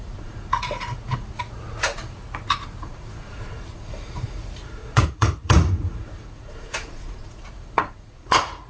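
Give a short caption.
Hammer blows on a part rusted fast in a Stihl SR 420 blower engine, struck to knock it loose.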